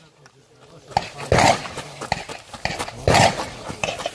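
Two sharp shotgun shots about two seconds apart, each with a short ring-out, and lighter clicks and knocks between them.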